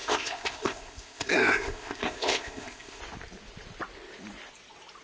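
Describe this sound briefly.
Footsteps scuffing and lightly clicking on bare rock as a person scrambles over boulders.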